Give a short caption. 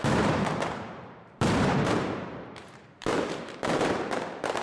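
Mascletà.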